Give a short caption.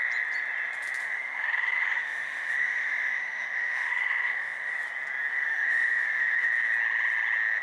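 Chorus of about ten Fowler's toads buzzing in overlapping calls, a continuous sound that swells and dips.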